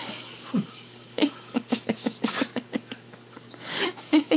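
A person's voice making a quick run of short pitched sounds, about five a second, then a few more near the end.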